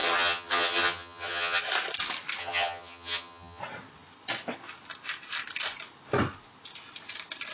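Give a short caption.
Trading-card box and packs being opened by hand: irregular crinkling, tearing and clicking of wrappers and cardboard.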